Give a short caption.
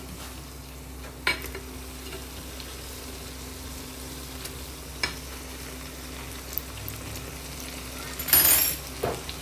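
Potato-yeast doughnut rings deep-frying in hot oil in a pan, with a steady sizzle.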